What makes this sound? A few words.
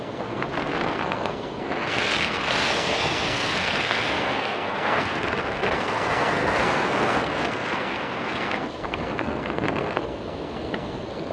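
wind noise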